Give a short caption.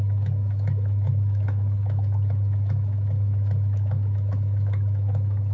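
1961 Hoover Keymatic 3224 front-loading washing machine running a wash, with a steady low motor hum and water and laundry sloshing in the turning drum.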